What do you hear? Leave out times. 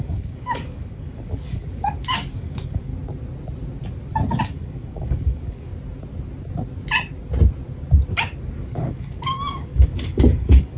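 Domestic cat meowing.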